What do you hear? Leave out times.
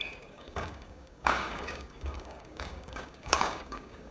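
Badminton rally: rackets striking the shuttlecock.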